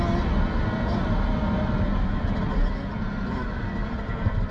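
Kawasaki KX65's small two-stroke single-cylinder engine running hard at high revs, with wind noise rushing over the microphone.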